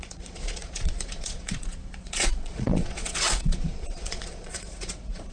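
A Panini Prizm basketball card pack being torn open by hand: a few short, sharp rips and crackles of the wrapper about two and a half to four seconds in, with lighter rustling of the wrapper and cards around them.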